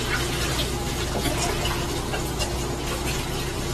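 Light kitchen clatter: a few scattered soft clicks and taps, like utensils or dishes being handled, over a steady low hum.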